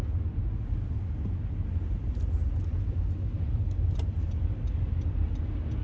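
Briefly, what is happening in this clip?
Steady low road rumble of a car driving on a snow-covered highway, heard from inside the car.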